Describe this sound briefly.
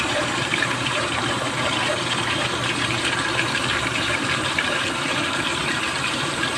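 Breaded chicken fillets deep-frying in hot oil in a stainless-steel pot: a steady sizzling crackle of the oil bubbling around the submerged meat.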